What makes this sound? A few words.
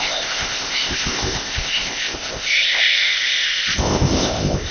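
demolition hammer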